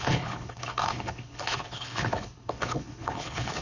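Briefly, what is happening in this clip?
Steel surgical instruments being handled and laid out: irregular sharp clicks and clinks with soft rustling of cloth, over a faint steady hum.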